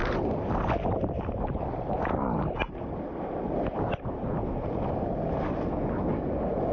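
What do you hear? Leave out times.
Ocean water rushing and churning, a heavy low rush with a few sharp splashes scattered through it.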